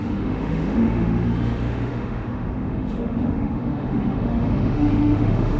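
Steady low rumbling background noise coming over a video call, with no distinct events.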